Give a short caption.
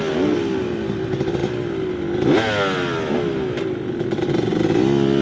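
Honda CR250 single-cylinder two-stroke dirt bike engine ridden hard.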